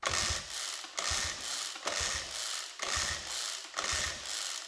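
Recoil pull-starter of a 6 hp Evinrude two-cylinder two-stroke outboard pulled hard five times in a row, each pull about a second of rope whirring and flywheel spinning over. The engine cranks without firing because the spark plugs are out and a compression gauge is fitted for a compression test.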